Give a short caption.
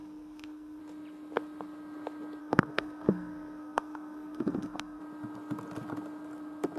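Typing on the ASUS Eee PC 900 netbook's keyboard.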